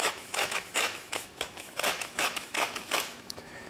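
Hand-turned pepper mill grinding peppercorns: a run of dry grinding clicks, about three a second, that stops shortly before the end.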